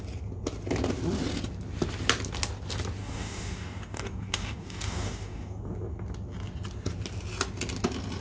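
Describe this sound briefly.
A hobby knife slitting packing tape on a cardboard box, with tape tearing, cardboard scraping and flaps being pulled open: a string of short scrapes and sharp clicks.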